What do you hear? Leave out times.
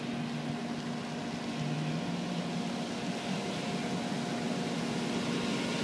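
Truck-mounted Disab dry vacuum sweeper running while sweeping: a steady diesel hum under a broad rushing hiss from the suction fan and brushes.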